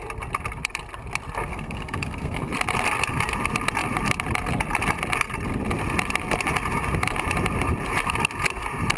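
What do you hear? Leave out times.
Mountain bike riding down a rocky singletrack, with constant rattling and clatter of the bike and tyres over loose rock and gravel.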